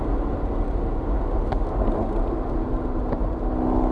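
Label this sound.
car engine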